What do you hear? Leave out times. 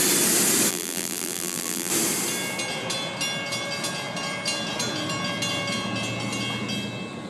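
NJ Transit Comet V commuter train rolling past with a low rumble.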